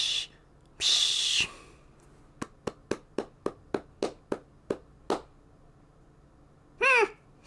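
A man breathes out hard twice, then claps his hands about ten times in quick succession, then gives short bursts of laughter near the end.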